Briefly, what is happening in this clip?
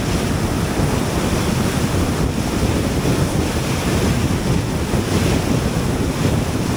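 Car travelling at highway speed: a steady low rush of tyre and wind noise.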